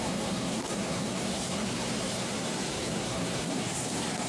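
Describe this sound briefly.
Steady low hiss of room tone.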